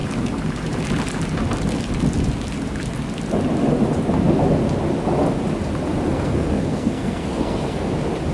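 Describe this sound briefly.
Rain falling steadily in a thunderstorm, with rolls of thunder swelling up several times.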